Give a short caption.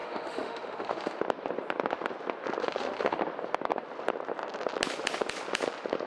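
Many fireworks and firecrackers going off at once in a dense, continuous crackle of pops and bangs, with a few faint whistles among them.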